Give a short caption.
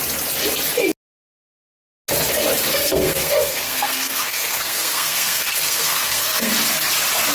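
Running water splashing steadily as a dog is rinsed under a shower stream.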